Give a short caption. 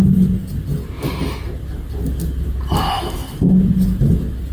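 Wooden hammer shafts of a Steinway grand piano action being flexed up and down by hand to work their tight flange hinges loose.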